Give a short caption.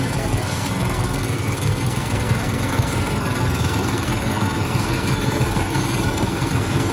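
1968 Cub Cadet 125 garden tractor's single-cylinder Kohler engine idling steadily while it warms up after a cold start.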